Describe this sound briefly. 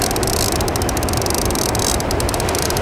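Steady rush of fast, turbulent river water below a dam's outflow, an even noise that holds at one level throughout.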